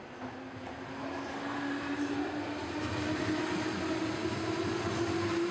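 JR West electric commuter train running close past, its motor whine rising steadily in pitch as it gathers speed over the rumble of the wheels on the rails, growing louder.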